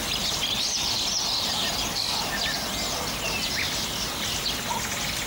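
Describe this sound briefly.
Many songbirds singing over one another: a steady chorus of quick high chirps and whistles.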